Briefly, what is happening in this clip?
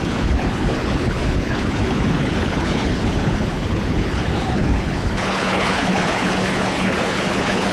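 Wind buffeting the microphone over the rush of waves and boat wakes, with no clear engine sound.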